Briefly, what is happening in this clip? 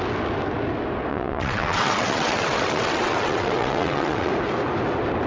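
Salvo of rockets launching from a multiple rocket launcher.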